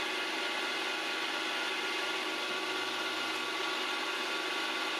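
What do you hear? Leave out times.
Milling machine running steadily, a hum of several tones, as a cutter works a small screw blank held in a chuck.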